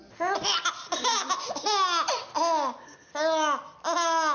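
A baby laughing: a run of short, high laughs, each rising and falling in pitch, starting about half a second in and coming every half second to a second.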